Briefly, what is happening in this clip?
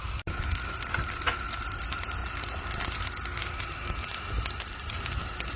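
Steaks sizzling on a grill: a dense, steady crackle and spatter.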